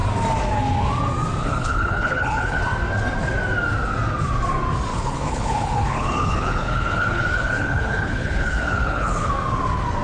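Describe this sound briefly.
Emergency vehicle siren on a slow wail.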